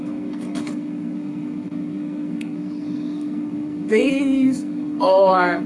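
A woman's voice making two short wordless sounds of enjoyment while tasting food, about four and five seconds in, over a steady low electrical hum with a few faint clicks near the start.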